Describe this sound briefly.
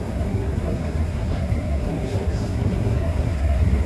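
Escalator running with a rider on it: a steady low mechanical rumble with a constant hum above it and a few faint ticks.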